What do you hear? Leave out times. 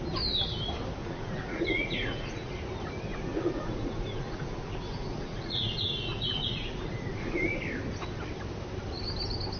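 Many birds calling: high chirps and short phrases from small birds.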